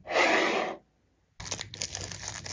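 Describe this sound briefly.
Paper and plastic toy packaging being torn open and handled.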